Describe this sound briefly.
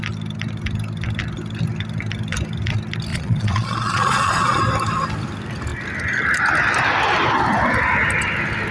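Light metallic jingling and clicking from the dog's leash and collar hardware over a steady low hum.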